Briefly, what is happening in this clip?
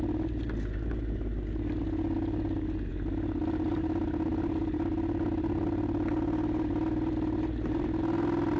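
Honda NC700's parallel-twin engine running at a steady, low speed while riding a rough gravel track, with knocks and rattles from stones and the bike jolting over the surface, and wind rumble on the microphone.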